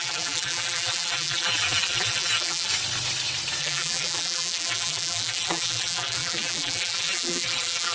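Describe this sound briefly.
Yellowfin tuna head and steaks frying in hot oil in a wok: a steady sizzle that swells louder a few times.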